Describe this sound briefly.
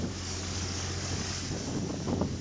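Wind and sea noise aboard a wooden sailing lugger under way.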